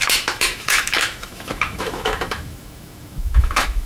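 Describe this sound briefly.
Alkaline D-cell batteries being pushed out of a plastic blister pack, with crinkling and quick clicks.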